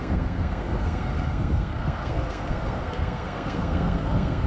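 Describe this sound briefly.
Melbourne Z-class tram running, heard on board: a steady rumble of wheels on rails and running gear.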